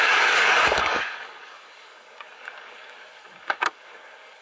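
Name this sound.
wind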